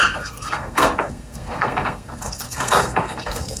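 A spoon scraping and tapping cooked rice out of a metal measuring cup into a pot: a few faint clicks spread out, with a short scrape a little past the middle.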